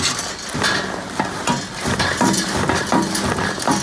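About six sharp metallic knocks and clinks, some ringing briefly, from a motorcycle's homemade steel ski frame and its coil spring as a boot pushes against it.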